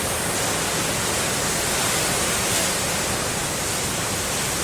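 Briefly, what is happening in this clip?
Big storm waves breaking on the Lake Superior shore: a dense, unbroken rush of surf at a steady level, with no separate crashes standing out.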